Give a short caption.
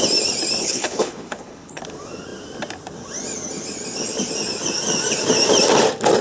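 Tamiya Lunchbox RC monster truck's electric motor and gearbox whining in repeated bursts of throttle, rising and falling as it drives away and comes back.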